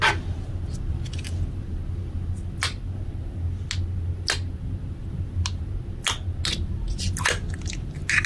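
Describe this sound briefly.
Clear slime being poked and handled with the fingers, giving faint, irregular sticky clicks and small pops.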